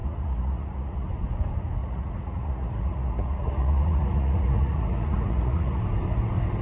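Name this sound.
background rumble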